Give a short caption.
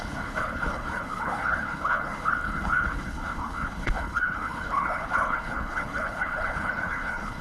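A continuous chorus of many distant bird calls.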